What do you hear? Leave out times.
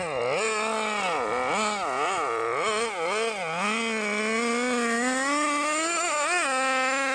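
Small nitro glow engine of the Project Meteor radio-controlled snowmobile revving up and down in quick blips.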